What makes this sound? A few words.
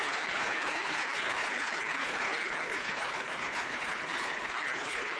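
audience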